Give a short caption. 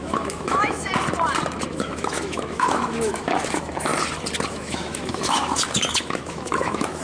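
Pickleball paddles striking the hollow plastic ball in rallies on this and neighbouring courts, a string of sharp pocks, over a murmur of voices.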